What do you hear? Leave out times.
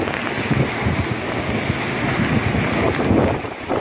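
Strong gusty wind buffeting the microphone over heavy rain and rushing, pouring water in a storm.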